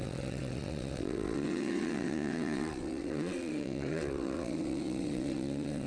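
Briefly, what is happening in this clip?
Yamaha motocross bike's engine revving up and dropping back again and again as the rider accelerates, shifts and eases off around the track.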